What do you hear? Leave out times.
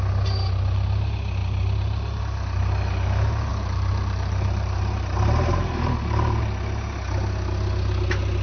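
JCB 3DX Eco backhoe loader's diesel engine running, its revs rising and falling as the machine works, with one sharp clank a little past the two-thirds mark.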